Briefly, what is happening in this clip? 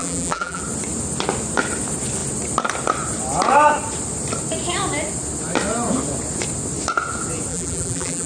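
Pickleball rally: paddles striking the plastic ball, with ball bounces on the hard court, a string of sharp pocks at irregular intervals.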